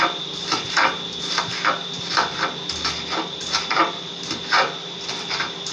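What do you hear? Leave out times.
Kitchen knife chopping scallion on a wooden cutting board.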